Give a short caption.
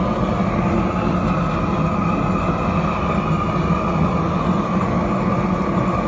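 Propane roofing torch burning steadily, a constant rushing flame noise whose pitch wavers slowly as the torch is swept over ice on stone pavers.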